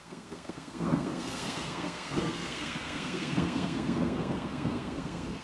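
Close thunder: a crackling rumble builds about half a second in, runs for some five seconds and cuts off suddenly near the end, over a steady hiss of rain.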